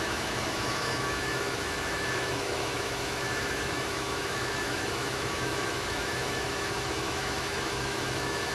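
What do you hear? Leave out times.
Bridgeport vertical milling machine running, its spindle motor fed by a variable frequency drive: a steady machine hum with several constant whining tones over a noisy hiss.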